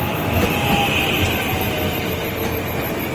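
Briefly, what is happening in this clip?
JR West 521 series electric multiple unit running past the platform and away.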